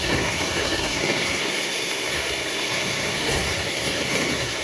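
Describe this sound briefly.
Black+Decker electric hand mixer running, its beaters whirring through batter in a bowl.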